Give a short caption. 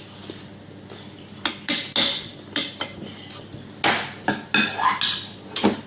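A metal spoon clinking and scraping against a stainless steel bowl during a meal. The knocks come irregularly.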